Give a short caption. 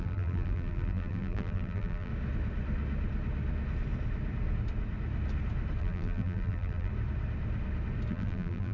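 1988 Ford F-250's 7.3 IDI diesel engine running as the truck drives slowly, heard from inside the cab.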